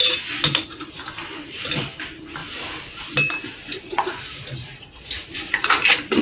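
A metal utensil clinking and knocking against a stainless steel pressure-cooker pot: one sharp clink right at the start, then scattered lighter clinks and knocks with quiet between.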